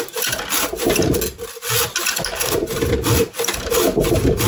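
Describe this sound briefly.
Hand saw cutting through a wooden axe handle flush with the steel head, sawing off the old handle in quick back-and-forth strokes.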